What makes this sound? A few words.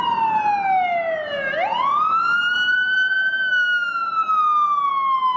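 siren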